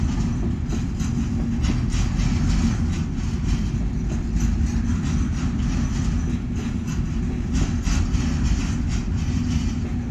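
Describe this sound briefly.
Freight train rolling past, a steady rumble with the wagons' wheels clattering on the rails.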